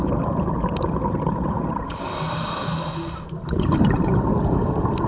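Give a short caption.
Scuba diver breathing through a regulator underwater.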